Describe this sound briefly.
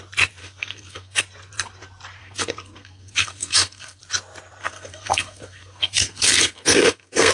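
A person chewing a mouthful of spicy instant noodles and rice eaten by hand, with a steady run of short wet mouth smacks.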